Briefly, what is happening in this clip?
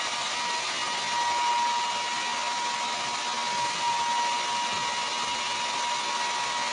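Hand-held hair dryer running steadily: a constant rush of air with a steady whine, blowing on a Pomeranian's fur.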